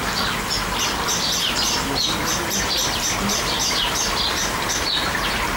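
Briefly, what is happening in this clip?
Small birds chirping in quick, busy runs of short high notes.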